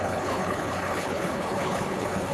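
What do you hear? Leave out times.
Kubota rice combine harvester running steadily while harvesting, its diesel engine and threshing machinery a constant drone.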